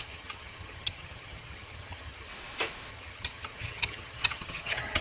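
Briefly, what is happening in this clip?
Computer mouse buttons and keyboard keys clicking irregularly and faintly during 3D-modelling work, with pauses between the clicks.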